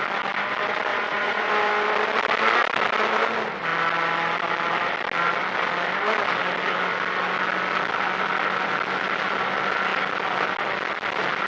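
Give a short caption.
Renault Clio rally car's engine heard from inside the cabin at full throttle, its revs rising and dropping with gear changes.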